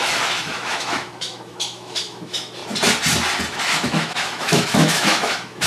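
Packaging being handled: a rustle as a protective wrap sheet is pulled from the iMac box, then irregular light knocks and scrapes of foam inserts and cardboard being moved.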